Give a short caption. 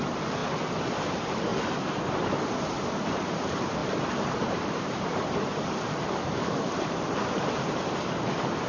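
Steady wind buffeting the microphone, with water rushing and splashing around a moving boat on choppy estuary water.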